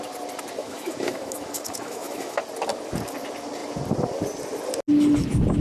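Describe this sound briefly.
Small plastic parts being handled: scattered sharp clicks and taps as electrical connectors are worked onto the ignition coils, over a low steady outdoor rumble.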